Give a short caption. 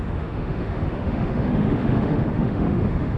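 Wind buffeting the microphone of a handheld action camera on a downhill ski run, a steady low rumble mixed with the hiss of skis sliding over packed snow.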